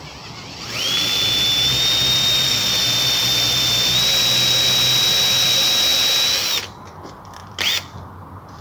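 Handheld electric drill boring a hole through an aluminium Modena 45 door profile: the motor whine starts about half a second in, holds steady for about six seconds with two small steps up in pitch as the bit cuts, then stops. A brief second burst of the drill follows about a second later.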